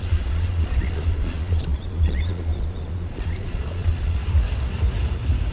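Outdoor ambience by the water: a steady, uneven low rumble with a few faint, short high chirps in the first half.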